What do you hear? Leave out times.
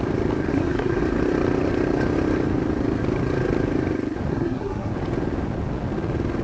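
Yamaha dirt bike engine running, heard from the rider's chest, its pitch rising and falling with the throttle.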